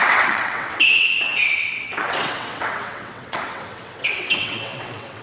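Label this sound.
table tennis ball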